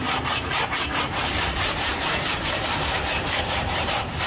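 Steel wool scrubbing back and forth over the soapy steel inside a new Old Country Wrangler offset smoker, a rhythmic scraping of about five strokes a second. The grease is being scoured off so the metal is bare for seasoning.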